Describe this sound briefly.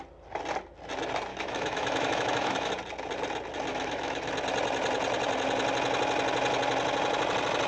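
Victoria Nuzstitch ZZ-570 sewing machine, with a rear-mounted motor and a front oscillating shuttle, sewing a wide zigzag stitch. A few clicks come as the work is set.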